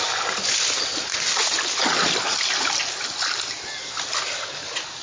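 Light sloshing and splashing of river water stirred by a swimmer, with a few scattered sharp knocks.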